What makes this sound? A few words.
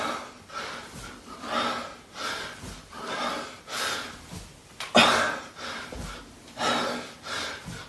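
breathing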